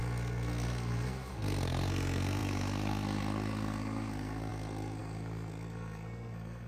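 Turbocharged diesel tractor engine running steadily. About a second in its pitch drops sharply for a moment, then it comes back louder and holds, slowly fading toward the end.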